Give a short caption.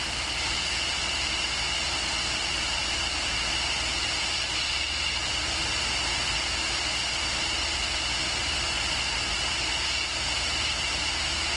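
Small aircraft's engine running steadily, with wind noise rushing past the camera; an even, unchanging drone.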